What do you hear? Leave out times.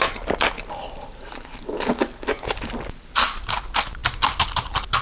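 A person eating spicy instant noodles mixed with crushed Blue Takis rolled tortilla chips: close chewing and wet mouth sounds.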